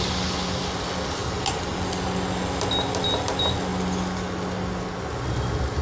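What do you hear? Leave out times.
Battered topshe fish sizzling in hot oil in a frying pan.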